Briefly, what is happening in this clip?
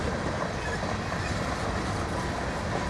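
Freight train of covered hopper cars rolling past close by: a steady noise of steel wheels running on the rail, with scattered clicks.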